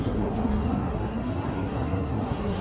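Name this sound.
bird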